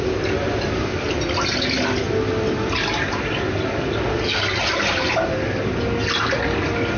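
Water poured from a stainless steel jug into a steel tumbler: a steady trickling stream filling the cup, with a couple of louder splashes.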